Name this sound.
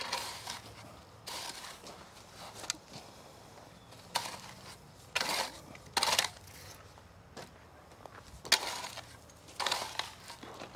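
shovel scraping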